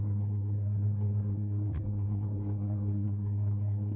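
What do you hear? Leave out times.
Turboprop airliner's engines and propellers running at climb power just after takeoff, heard inside the cabin as a loud, steady low drone with an even hum.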